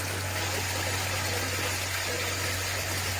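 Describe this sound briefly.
Insects chirping in rural vegetation. Irregular clicks and rustles come first.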